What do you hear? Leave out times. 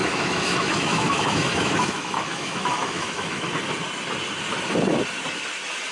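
SECR C Class 0-6-0 steam locomotive hauling a goods train past.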